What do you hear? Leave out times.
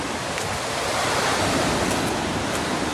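Steady rush of ocean surf breaking on the beach, with some wind on the microphone.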